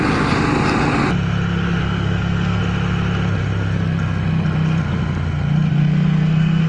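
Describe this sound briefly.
Adventure motorcycle engines running on the move.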